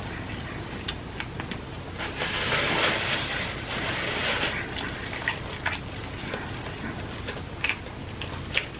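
A person's breathy exhale lasting a couple of seconds, followed by scattered soft mouth clicks.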